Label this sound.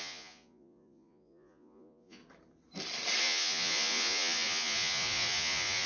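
ratchet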